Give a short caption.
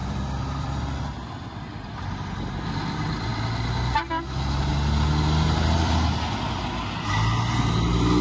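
Diesel engine of a livestock truck and trailer pulling away and accelerating through the gears. Its pitch climbs and drops back at each of several gear changes, and it is loudest as the rig drives close past.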